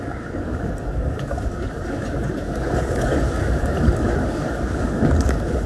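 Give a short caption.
Wind blowing across the microphone, a steady gusty rush strongest in the low end.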